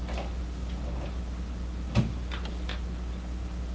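Steady low room hum with a few scattered small clicks and taps, the loudest a single knock about two seconds in: small handling noises at a meeting table.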